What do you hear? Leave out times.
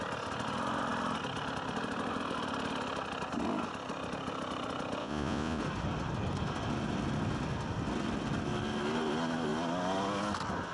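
KTM 300 EXC two-stroke enduro bike's engine being ridden, the revs rising and falling again and again.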